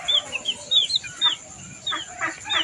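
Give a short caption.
Baby chicks peeping continuously: many short, high, falling cheeps overlapping each other, with a few faint thumps among them.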